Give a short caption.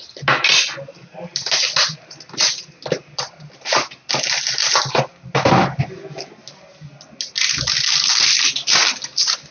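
A sealed trading-card box being cut open and unpacked by hand: a knife working the seal, plastic wrap tearing and crinkling, and cardboard and packs being handled.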